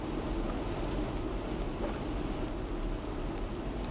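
Steady road and engine noise inside a moving car's cabin: an even low rumble of tyres and engine with no change in pace.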